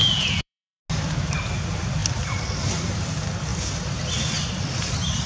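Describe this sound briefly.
Outdoor ambience.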